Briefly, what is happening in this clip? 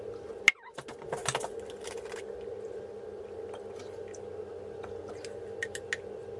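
Carpet shampoo poured cupful by cupful from a measuring cap into a carpet cleaner's plastic water tank.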